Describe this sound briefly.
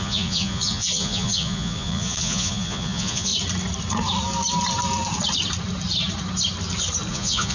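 Small birds chirping in many short, high calls.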